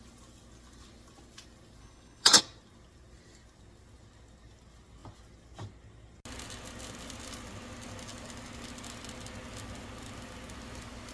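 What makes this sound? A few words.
sizzling oil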